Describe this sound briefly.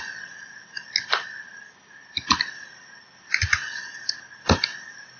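Computer keyboard keystrokes: about a dozen separate key clicks at irregular spacing, some in quick pairs or threes, as code is typed. A faint steady high-pitched hum runs underneath.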